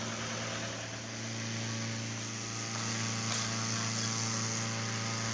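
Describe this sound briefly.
Hot-air balloon inflator fans driven by small petrol engines, running steadily at full speed as they blow cold air into the envelope.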